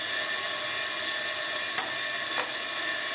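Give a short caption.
Table saw running at speed with a steady motor and blade whine, not yet cutting, while a board is slid along the fence.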